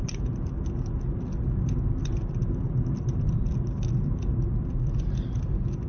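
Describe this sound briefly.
Steady engine and tyre rumble of a car driving on an open road, heard inside the cabin, with light rattling ticks throughout.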